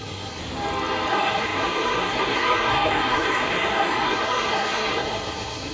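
Norfolk Southern AC44C6M locomotive's air horn sounding one long chord blast, starting about half a second in and fading out near the end, over the steady rumble of the approaching train.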